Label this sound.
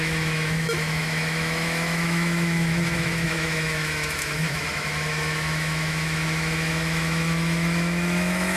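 race car engine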